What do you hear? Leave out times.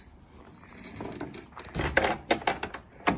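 Wooden stable half-door pushed shut and its metal slide bolt fastened.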